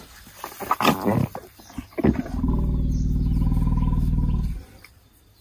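Young African elephant calf rumbling: one steady, very low call of about two seconds with an even pitch, starting a little under two and a half seconds in, preceded by a few soft knocks and rustles.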